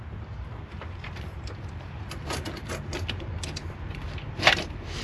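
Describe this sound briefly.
Hand tools and metal fittings clinking and clicking in scattered taps as the bottom line is worked off an A/C evaporator.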